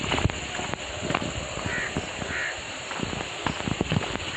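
Footsteps in sandals crunching and scuffing on a loose, stony dirt trail, with irregular knocks and scrapes. A bird gives short, harsh calls about three times from about two seconds in.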